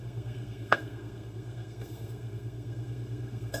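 Kitchen knife cutting a boiled red potato into wedges on a wooden cutting board, knocking once sharply on the board about a second in, over a steady low hum. A brief clatter follows near the end.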